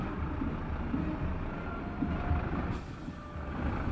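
Diesel engine of a Scania P 360 fire truck running at low speed as the heavy three-axle truck rolls slowly past. About three seconds in comes a short, sharp hiss of compressed air from its air brakes.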